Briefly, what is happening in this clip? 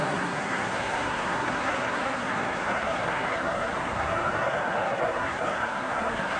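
Two cars accelerating hard side by side.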